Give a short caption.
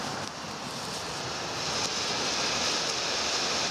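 Blue smoke torch (Blackboxx Fireworks Rauchfackel) hissing steadily as it burns and pours out smoke.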